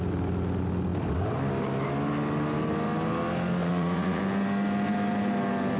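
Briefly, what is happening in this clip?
An engine running.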